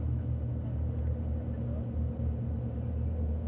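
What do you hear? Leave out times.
Steady low rumble of a boat's engine running at an even speed.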